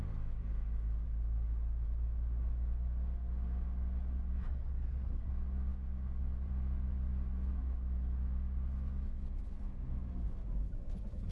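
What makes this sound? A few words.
car engine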